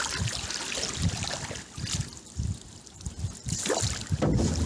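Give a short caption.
Small boat being poled along a river: water sloshing around the hull and the wooden pole, with scattered knocks and thuds of the pole and net against the boat.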